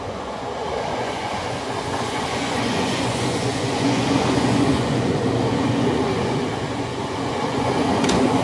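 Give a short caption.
Tokyo Metro Tozai Line train running through the station at speed without stopping, an out-of-service run.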